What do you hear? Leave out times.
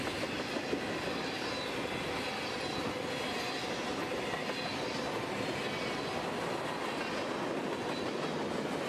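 Freight train cars, mostly tank cars, rolling past close by at steady speed: a continuous rumble of steel wheels on rail with clickety-clack over the rail joints, and at times a faint high wheel squeal.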